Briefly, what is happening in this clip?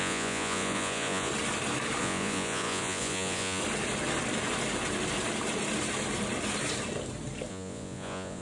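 A few light knocks.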